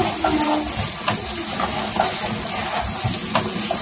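Rice, onion and tomato toasting in oil in a non-stick pot, sizzling faintly as a wooden spoon stirs it, with a few light scrapes and taps of the spoon against the pot.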